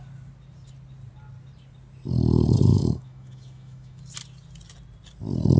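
A Rottweiler snoring in its sleep: two long fluttering snores, about two and five and a half seconds in, some three seconds apart.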